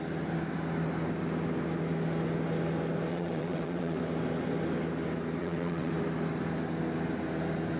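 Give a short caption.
Cessna 172SP's four-cylinder Lycoming IO-360 engine and propeller droning steadily in flight, heard from inside the cabin.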